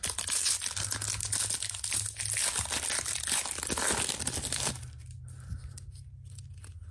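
Gold foil wrapper of a 1994-95 NBA Jam Session trading-card pack crinkling and tearing as it is ripped open by hand, for about five seconds. After that come fainter rustles as the cards are slid out and handled.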